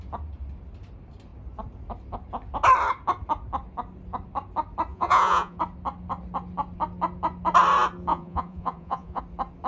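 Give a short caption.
A hen cackling loudly.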